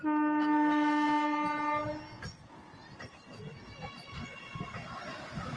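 Vande Bharat Express electric multiple-unit train sounding one steady horn blast of about two seconds as it comes alongside, then its coaches rushing past with the wheels clacking over the track.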